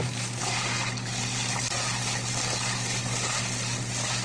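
Plastic-gloved hand tossing sliced jellyfish and vegetables with sauce in a stainless-steel bowl: a continuous wet, crinkly rustle of the food and the glove, over a steady low hum.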